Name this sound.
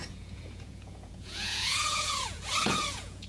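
quadcopter drone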